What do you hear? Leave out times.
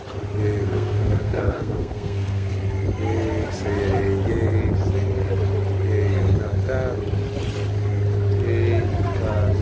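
Outboard motor of a wooden canoe running steadily with a low drone.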